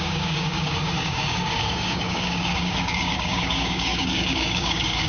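Engine of a first-generation Chevrolet Camaro running with a deep, steady rumble as the car drives slowly past.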